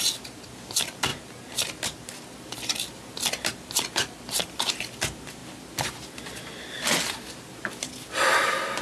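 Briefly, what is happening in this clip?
Trading cards being handled and set down on a table mat: scattered soft clicks and taps.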